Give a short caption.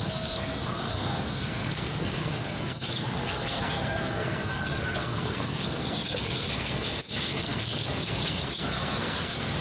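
Scattered short bird chirps and calls over a steady outdoor background hiss, with a few sharp chirps standing out above the rest.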